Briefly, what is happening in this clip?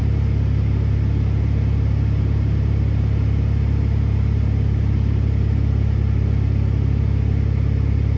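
Aircraft engine noise heard from inside the cabin: a loud, unchanging low drone with a few steady tones above it.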